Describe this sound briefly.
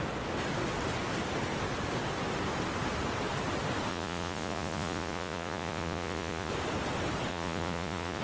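Fast mountain creek rushing over rocks and boulders in whitewater rapids: a steady, even rush of water.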